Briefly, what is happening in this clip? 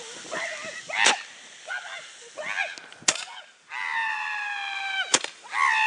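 Roman candle firing its balls of fire.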